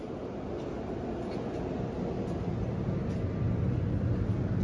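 Electric multiple unit commuter train's steady low hum and rumble, growing gradually louder.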